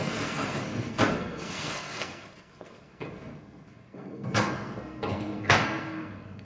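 Plastic bin liner rustling as it is fitted into the station's waste cabinet, with a knock about a second in. Then the cabinet door is shut and latched: two sharp knocks about a second apart near the middle, the second the loudest.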